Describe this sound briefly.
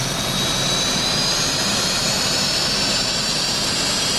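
The twin General Electric J85 turbojets of a Cessna A-37B Dragonfly running on the ground while warming up after start: a steady, loud jet roar with a high whine that slowly rises in pitch.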